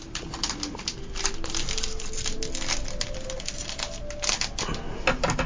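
Foil Pokémon booster pack wrappers crinkling as they are handled, a run of irregular crackles.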